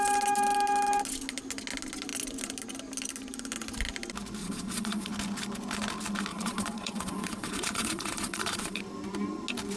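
Glue brush scraping and tapping as it spreads glue over a wood veneer sheet and dips into the glue can: a run of faint, irregular scratchy clicks. A steady pitched tone sounds for about a second and a half near the start.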